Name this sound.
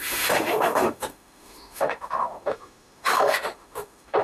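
knocks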